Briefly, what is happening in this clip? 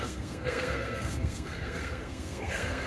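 Soft breathing close to the microphone over a low steady hum, with a few faint breathy puffs.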